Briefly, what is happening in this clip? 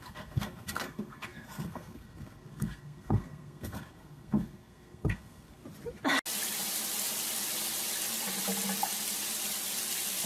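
Irregular light taps and knocks of a cat's paw batting at a toy poking out of a hole in a cardboard box, ending in a short rising squeak.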